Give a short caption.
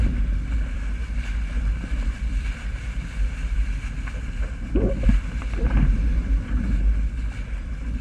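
Wind buffeting a boat-mounted camera's microphone as a heavy low rumble, over water rushing and spraying along the hull of a wooden Graduate dinghy sailing fast in strong wind.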